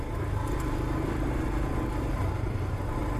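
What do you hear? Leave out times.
Royal Enfield Himalayan's single-cylinder engine running as the bike rides along.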